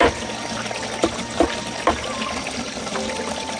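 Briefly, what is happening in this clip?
Water trickling, with sharp knocks or clinks at irregular intervals, about seven in all.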